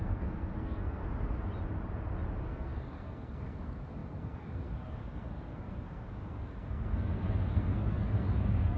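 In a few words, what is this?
jet airliner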